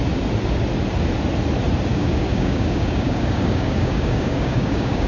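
Water rushing over a stepped river weir: a steady, even rush of falling water with a low rumble underneath.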